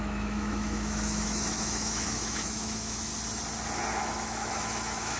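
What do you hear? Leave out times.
Liebherr L 576 wheel loader's diesel engine running with a steady hum while it tips its bucket of crushed stone into a semi-tipper trailer.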